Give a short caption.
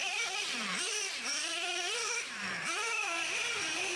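Small nitro engine of a Traxxas Revo RC monster truck idling on a steady note.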